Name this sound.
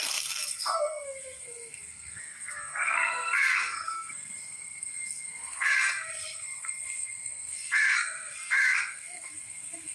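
bird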